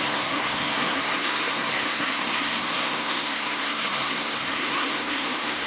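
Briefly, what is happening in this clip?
Log band saw running and cutting through a teak log, giving a loud, steady hissing, whirring noise.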